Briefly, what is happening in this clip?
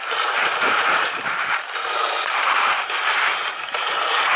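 Sur-Ron Light Bee electric dirt bike rolling slowly over a dirt trail: irregular crunching and scraping of the tyres on the ground, with no steady motor tone.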